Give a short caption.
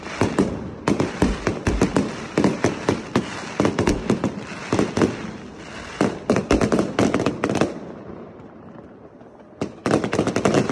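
Aerial fireworks going off close overhead in rapid, dense volleys of bangs and crackle.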